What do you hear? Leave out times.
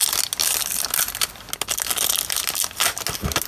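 Foil Yu-Gi-Oh booster pack wrapper being torn open and crinkled in the hands: an irregular crackling and tearing.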